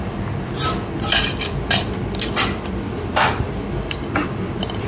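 Plastic toys hanging from a baby bouncer's toy bar clicking and clattering as a baby grabs and shakes them: irregular sharp clacks, about ten of them.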